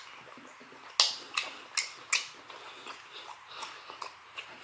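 A person chewing lobster tail meat with the mouth open, making about a dozen short, wet mouth smacks and clicks at irregular intervals.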